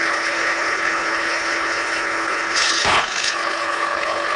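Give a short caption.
An electric motor runs steadily, blowing up a balloon.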